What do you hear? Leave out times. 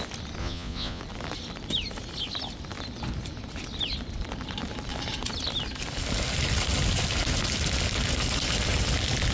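Small birds chirping in short, repeated falling calls over a faint low rumble.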